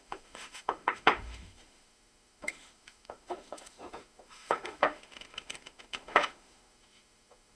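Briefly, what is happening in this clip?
Scattered clicks, knocks and clinks of metal and plastic parts handled on a steel bench: a brake master cylinder with a plastic fluid reservoir being fitted to a vacuum brake booster and its nuts done up with a spanner.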